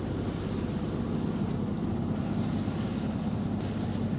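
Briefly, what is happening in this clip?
Steady low drone and rush on board a Dufour sailboat under way, with wind on the microphone and water along the hull, and a few faint ticks.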